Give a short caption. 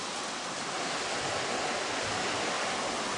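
A knitted wool piece being squeezed and kneaded by hand in a bucket of hot soapy water, giving a steady sloshing and squelching of suds; the wool is being agitated so that it felts.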